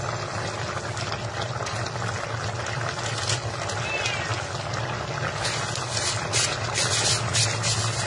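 Squid and eggplant stew in coconut milk bubbling in a pan, a steady low simmer with small pops that come thicker about five and a half seconds in. A faint brief high call sounds once about three and a half seconds in.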